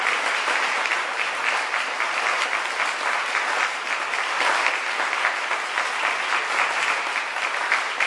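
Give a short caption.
Audience applauding steadily, a dense sustained clapping that carries on throughout.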